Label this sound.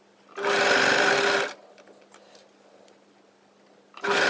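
sewing machine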